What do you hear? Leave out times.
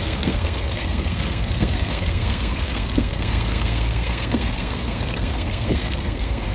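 Heavy rain falling on a car's windscreen and body, heard from inside the cabin, over a steady low rumble of the car and its tyres on the wet road.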